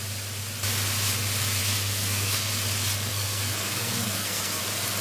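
Shimeji mushrooms and samphire sizzling in hot oil in a frying pan, a steady hiss that gets louder about a second in.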